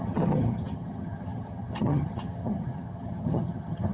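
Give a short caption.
A few dull knocks of a metal spoon against a plate while eating.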